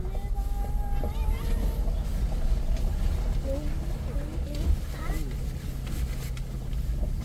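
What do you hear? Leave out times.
Low, steady engine and tyre rumble heard inside an SUV's cabin as it drives slowly over a rocky gravel track, the engine note shifting a little in pitch with speed. Faint voices talk in the background.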